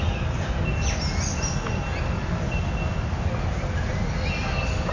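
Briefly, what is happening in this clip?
Wild birds calling over steady wetland background noise: short, repeated whistled notes and scattered chirps.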